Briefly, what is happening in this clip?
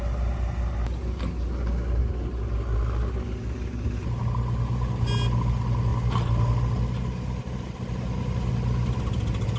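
Diesel engines of a JCB 3DX backhoe loader and a Swaraj tractor running.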